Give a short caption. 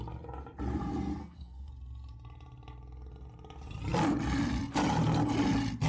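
Lion roaring in two bouts, each a run of loud, deep roars.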